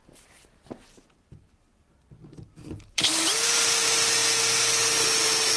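Bosch 18 V cordless drill starting up about halfway through and running at a steady speed as it bores into wood through a jig's guide hole. A few faint handling knocks come before it.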